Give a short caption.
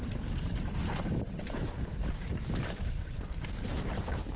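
Mountain bike descending rough singletrack: steady wind buffeting on the microphone, with frequent knocks and clatter from the bike over the bumps.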